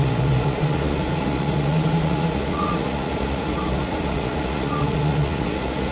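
A low drone, like an engine, with three short high beeps about a second apart partway through.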